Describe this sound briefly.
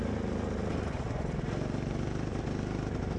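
Go-kart engine running hard, its pitch rising and falling over and over as the kart accelerates and eases off through the turns of the track.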